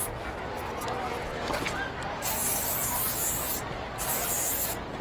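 Paint being sprayed in hissing bursts: a short one at the very start, a longer one of over a second about two and a half seconds in, and another just after.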